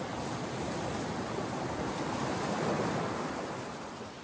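Ocean surf: a rush of breaking waves that swells to a peak about three seconds in and then fades.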